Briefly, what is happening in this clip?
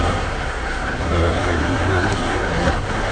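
CF Moto 800MT Touring's parallel-twin engine running at low revs on a rough dirt track, the revs rising and falling a little.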